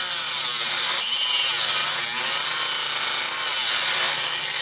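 Dremel rotary tool with a cut-off wheel grinding through a stripped motor-mount bolt, a steady high-pitched whine with a cutting hiss. It stops suddenly just before the end.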